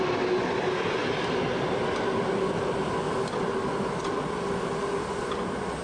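Passenger train running on the rails through the station: a steady rumble with a faint hum, slowly fading as it pulls away.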